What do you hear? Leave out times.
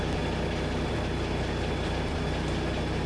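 An engine idling steadily, low and even.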